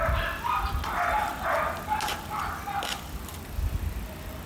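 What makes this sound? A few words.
dog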